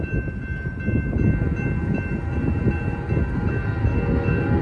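A distant locomotive horn holding a steady chord from a train that is not yet in sight, over a low, uneven rumble.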